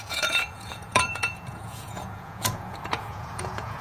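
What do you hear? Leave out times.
Sharp metallic clinks and knocks of valve-train parts and a steel pipe being handled on a cylinder head during valve reassembly, scattered and irregular.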